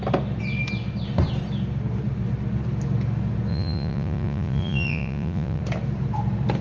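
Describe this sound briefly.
A steady low machine hum with scattered light clinks and taps as food and utensils are handled at the stove.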